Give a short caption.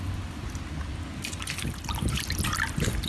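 Water splashing and dripping as raw pork ribs are rubbed and rinsed by hand in a plastic basin of water.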